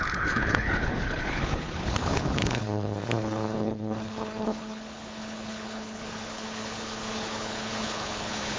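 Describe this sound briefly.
Turnigy 50-55 brushless electric motor of a large RC P-51 Mustang spinning its 15x10 propeller up for takeoff, heard from a camera on the wing.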